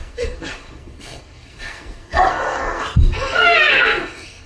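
Small dog's play noises during tug-of-war: a louder stretch about two seconds in, a sharp thump, then a run of short high cries falling in pitch.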